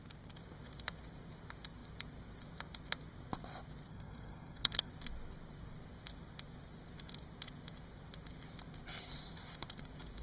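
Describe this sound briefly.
Syrian hamster nibbling a snack, faint and irregular small clicks and crunches of gnawing, a few louder than the rest, over a faint low hum.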